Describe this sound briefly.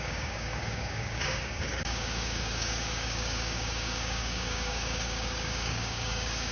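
Heavy construction machinery's diesel engine running steadily with a low hum, and a few short knocks over it.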